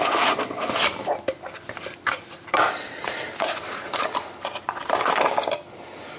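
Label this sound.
card box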